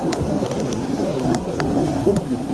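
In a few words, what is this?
thunderstorm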